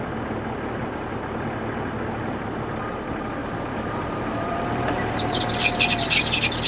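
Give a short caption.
Truck engine idling steadily with the lights, heater, wipers and radio switched on as an electrical load.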